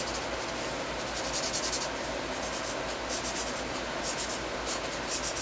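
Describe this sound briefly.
Felt-tip marker rubbing and scratching across paper in repeated colouring strokes, faint, with bursts of stroking that come and go.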